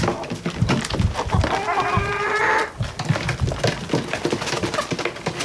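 Hens pecking at a feeder: quick, irregular taps throughout. About two seconds in, one hen gives a drawn-out call lasting nearly a second.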